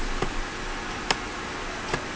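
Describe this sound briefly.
Computer mouse clicking.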